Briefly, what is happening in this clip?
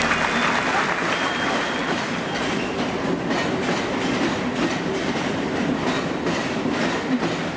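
London Underground Circle Line train running, its wheels clicking and clattering over the rails in an irregular stream.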